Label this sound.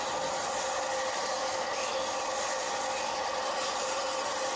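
bench sander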